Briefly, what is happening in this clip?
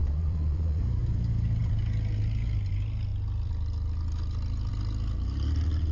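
Lamborghini Aventador's V12 running at low revs as the car pulls out and turns away, a deep steady drone.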